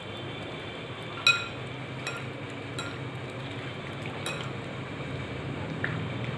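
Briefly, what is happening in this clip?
A hand squishing and kneading raw chicken pieces in a wet yogurt marinade in a glass bowl.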